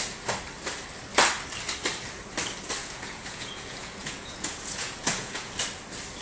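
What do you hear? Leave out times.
Nunchaku being spun and caught.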